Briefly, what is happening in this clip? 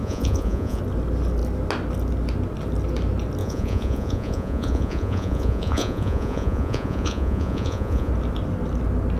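Close-miked chewing of a White Castle slider: soft wet mouth clicks scattered through, over a steady low hum.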